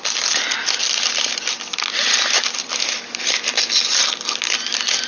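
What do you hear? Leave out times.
Small alcohol-wipe packet from a screen-protector kit crinkling as it is handled, in irregular crackles.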